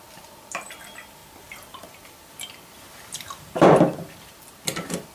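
Soft clicks of a spoon and glass at a kitchen counter, with wet sounds of sauce and food being handled, the loudest about four seconds in and another about a second later.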